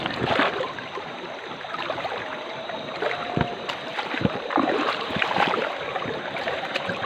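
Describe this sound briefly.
Shallow stream water splashing and sloshing irregularly as a hand net is swept and scooped through it among the stones.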